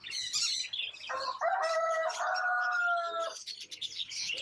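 Many caged small birds chirping without a break. About a second in, a rooster crows once, a call of about two seconds that falls slightly at the end.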